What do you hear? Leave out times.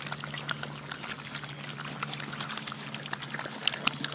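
Five-week-old giant schnauzer puppies eating from metal pans: a dense patter of small wet clicks, smacks and lapping.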